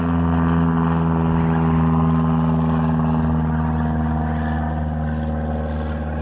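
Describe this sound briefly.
An engine running steadily with a low, even hum.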